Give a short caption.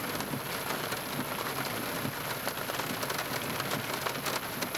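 Steady heavy rain mixed with occasional pea-size hail: a dense hiss of many small drop and hailstone impacts.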